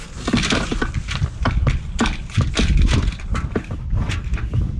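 Rapid, irregular knocks and clicks as the pipe holding the pitless adapter is jiggled inside the well casing to line the adapter up and seat it, with a louder ringing knock right at the end.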